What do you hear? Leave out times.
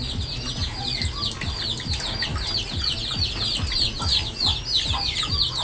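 Background bird chirping.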